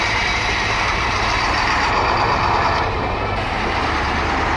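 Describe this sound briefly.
Heavy 8x8 military truck carrying a multiple rocket launcher, its engine running steadily as it moves slowly.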